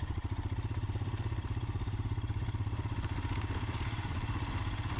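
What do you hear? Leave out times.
Royal Enfield Himalayan motorcycle's single-cylinder engine running steadily as the bike rides along a gravel road.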